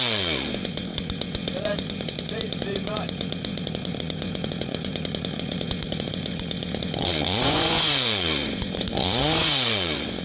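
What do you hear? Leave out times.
A 62cc two-stroke chainsaw with an adjustable muffler exit, idling steadily on its first run with the modified exhaust.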